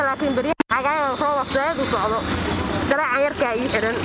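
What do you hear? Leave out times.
Speech only: a voice talking steadily into a handheld microphone over a low background hum.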